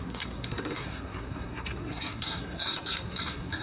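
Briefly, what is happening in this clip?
A person slurping and chewing spicy stir-fried instant noodles (Buldak Bokkeumtang-myeon) eaten with chopsticks: scattered wet slurps and chewing noises.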